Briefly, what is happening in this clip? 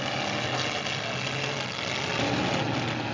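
Several full-size demolition derby cars' engines running hard and revving up and down together, with sharp crashes now and then as cars collide.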